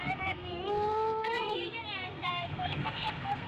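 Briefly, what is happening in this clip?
People's voices talking and calling out in short spells over a steady low rumble of vehicle and street noise.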